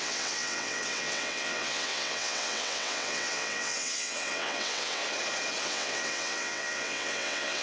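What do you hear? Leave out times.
Cars of a Union Pacific manifest freight train rolling past at speed: a loud, continuous rumble and rattle of steel wheels on the rails, with a steady high-pitched tone running over it.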